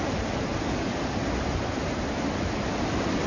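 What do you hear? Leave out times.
Iguazu Falls, a huge waterfall, pouring into its gorge with a loud, steady rush of water that never changes.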